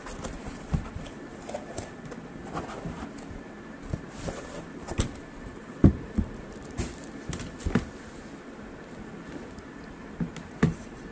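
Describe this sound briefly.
Hands opening a cardboard shipping box: scattered taps, knocks and scrapes on the cardboard, with a few brief rustles of packaging.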